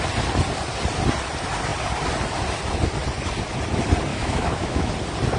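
Small waves breaking in the shallows, with wind buffeting the microphone.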